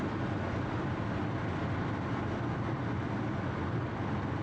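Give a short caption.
Steady road and tyre noise with engine hum inside a car's cabin while driving at freeway speed, a low, even rumble that does not change.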